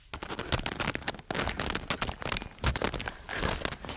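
Footsteps crunching through dry twigs and forest-floor litter: a dense, irregular run of cracks and snaps that starts suddenly a moment in.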